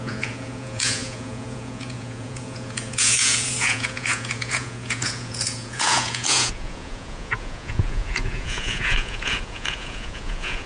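Film being loaded into an Olympus Pen EED half-frame camera by hand: clicks and a few short scraping strokes of the film leader and camera parts, over a low steady hum. About six and a half seconds in this gives way to a quieter outdoor ambience with a few faint ticks.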